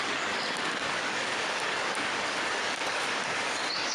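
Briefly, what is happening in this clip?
Small wood fire of twigs and pine needles burning under a salt slab, with occasional faint crackles over a steady outdoor hiss.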